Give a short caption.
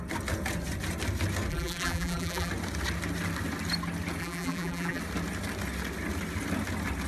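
Industrial shredder running under load, a steady motor and gear drone with continual crunching and cracking as its rotating blades tear up waste air-conditioner radiators.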